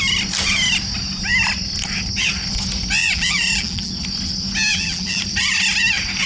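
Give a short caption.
Birds calling in clusters of short, arching notes, repeated many times, over a steady high insect drone and the low, steady hum of the boat's electric trolling motor.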